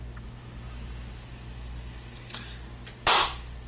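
One sharp hand clap about three seconds in, loud and short, over a steady low hum of room noise picked up by a laptop's built-in microphone.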